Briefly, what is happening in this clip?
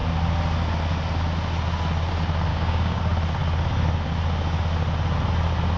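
NH90 tactical transport helicopter running on the ground, its twin turboshaft engines and main and tail rotors turning steadily. It makes a deep, even rotor drone with a thin steady turbine whine above it.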